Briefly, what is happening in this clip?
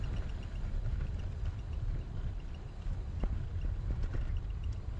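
Wind buffeting the microphone with road rumble from a bicycle on the move, loud and steady.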